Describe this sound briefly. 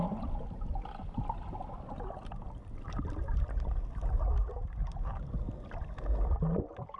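Muffled underwater water noise: a low, uneven rumbling and gurgling of moving water, heard through a GoPro's waterproof housing while it is submerged.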